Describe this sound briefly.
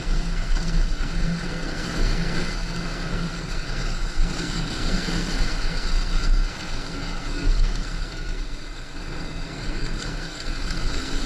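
Enduro motorcycle being ridden off-road, its engine revving up and down with the throttle, over wind noise on the microphone.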